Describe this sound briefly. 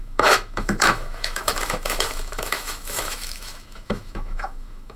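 Plastic shrink wrap being torn and crinkled off a trading-card box: a run of sharp rips and crackling rustles.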